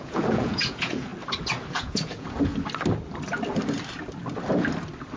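Water slapping and splashing irregularly against the hull of a small boat at sea, with wind on the microphone.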